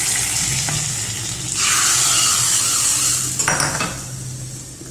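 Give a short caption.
Hot tempering oil with whole spices and curry leaves poured into a pot of mutton curry, sizzling loudly and fading.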